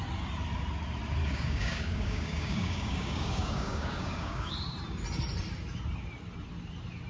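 A car passing on the street, a steady rumble of engine and tyres that eases off about six seconds in, with a bird chirping once.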